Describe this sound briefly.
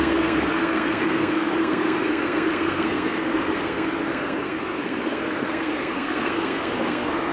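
Boeing 737-800 freighter's CFM56 turbofan engines at taxi power: a steady hissing rush with a low, even hum.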